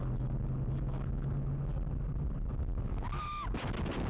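Car cabin road and engine noise with a steady low hum, then about three seconds in a brief high squeal and a loud harsh rushing noise that carries on. It sounds like tyres skidding under hard braking just before a collision.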